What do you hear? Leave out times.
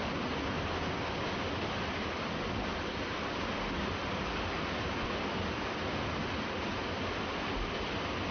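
Sea surf washing and surging against the rocks of a rocky cove, a steady wash, with wind buffeting the microphone in low gusts.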